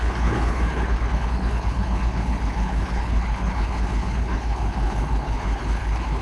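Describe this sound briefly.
Diesel engine of heavy earthmoving machinery running steadily with a deep low rumble.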